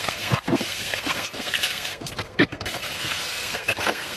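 Tap water running steadily into a kitchen sink while dishes and utensils knock and clink against each other during dishwashing.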